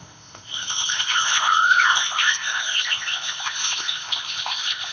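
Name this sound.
birds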